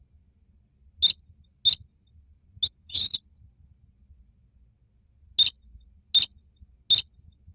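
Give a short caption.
Sintar rail calls from a bird-lure recording.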